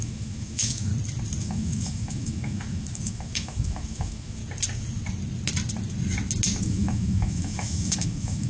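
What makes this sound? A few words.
tapping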